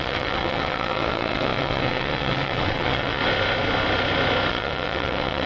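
Yamaha Factor 150 motorcycle's single-cylinder four-stroke engine running steadily while riding, under a steady rush of riding noise.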